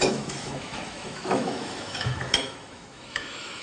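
A handful of separate light clinks of ceramic soup bowls and chopsticks as a bowl of soup is served and picked up at the table.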